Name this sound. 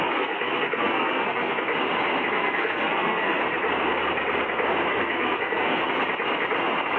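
train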